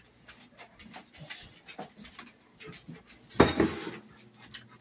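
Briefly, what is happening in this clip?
Dog panting as it moves about on a hard floor, with faint scattered clicks.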